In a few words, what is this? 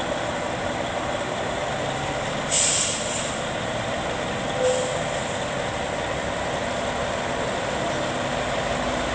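fire engine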